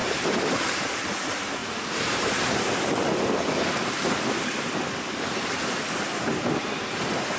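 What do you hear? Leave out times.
Wind-driven lake waves splashing and washing over the edge of a flooded road, with wind buffeting the microphone. The sound swells and falls steadily.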